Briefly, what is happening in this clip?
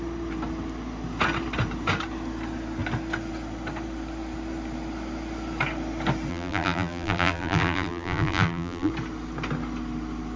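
Cat wheeled backhoe loader's diesel engine running steadily as the backhoe arm works, with scattered clanks and knocks from the bucket and arm digging mud and stones.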